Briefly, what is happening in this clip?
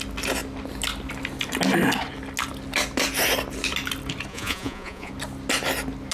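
Close-miked eating by hand from ceramic plates: frequent small clicks and clinks of fingers, food and snail shells against the plates, with mouth and eating noises. A steady low hum runs underneath.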